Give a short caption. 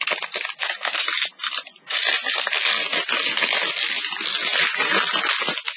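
Foil wrapper of a Pokémon trading card fun pack crinkling and tearing as it is cut with scissors and pulled open by hand. The sound comes in repeated crackly spells.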